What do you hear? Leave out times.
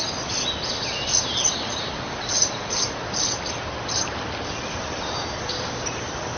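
Chipping sparrow calling and singing.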